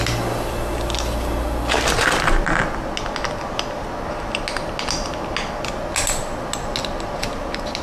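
Light clicks and plastic crinkling as a small die-cast toy jet and its clear plastic bag are handled. There is a short run of crinkling about one and a half to two and a half seconds in, then scattered single clicks.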